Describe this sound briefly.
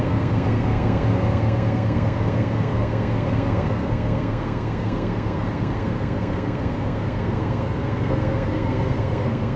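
Mercedes-Benz O405GN² articulated bus's diesel engine running under way, heard from inside the bus, its note rising and falling as the bus drives.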